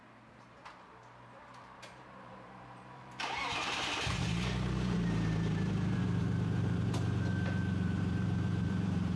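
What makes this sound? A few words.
car engine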